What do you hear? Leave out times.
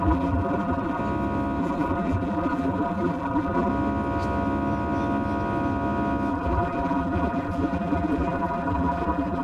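Airbus A320 cabin during the climb after takeoff, over the wing: the CFM56 turbofan engines and the airflow make a steady, loud drone with a hum of several steady tones. It does not change.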